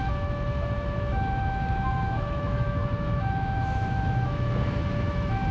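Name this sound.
crossing alarm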